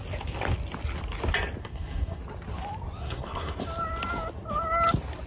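Hens clucking in short, pitched calls, several in a row about two-thirds of the way through, with a few sharp knocks in between.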